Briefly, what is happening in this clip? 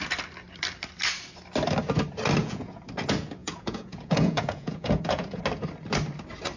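Crinkling of a Brita pitcher filter's printed wrapper as it is opened and handled.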